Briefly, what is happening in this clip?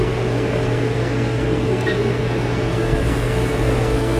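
Steady hum and fan noise of a powered-up 1994 Haas VF-4 vertical machining center standing idle, spindle not cutting.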